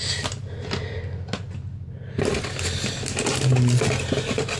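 Small accessories and packaging being handled out of a box: rustling with a run of light clicks and knocks, loudest about two and a half and four seconds in.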